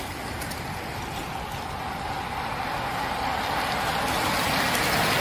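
Steady rushing noise of road traffic that slowly grows louder and cuts off abruptly near the end.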